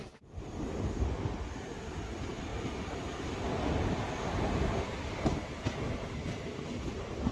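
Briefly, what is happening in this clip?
DEMU passenger train running, heard from its open doorway.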